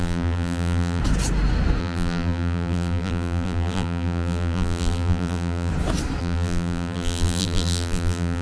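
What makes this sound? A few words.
toy medals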